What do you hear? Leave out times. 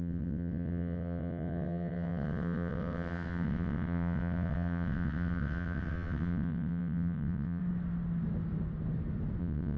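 Motorcycle engine under way, its note stepping up and down with throttle and gear changes.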